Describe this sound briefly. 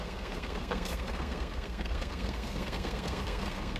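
Steady rain falling on a car's roof and windows, heard from inside the cabin, with scattered sharper drop clicks.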